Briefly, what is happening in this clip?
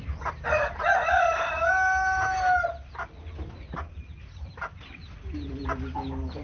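Bantam chickens.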